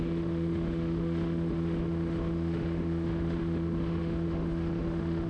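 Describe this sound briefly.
Outboard motor driving an inflatable boat at steady cruising speed.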